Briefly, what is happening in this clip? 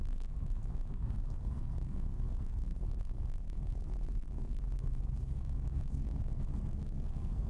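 Steady low rumble of a moving road vehicle heard from inside its cabin: engine and road noise while driving.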